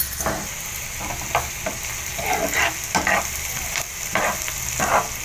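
Chopped onion, capsicum and carrot sizzling in oil in a frying pan while a steel spoon stirs them, with a steady hiss and frequent irregular scrapes and clicks of the spoon against the pan.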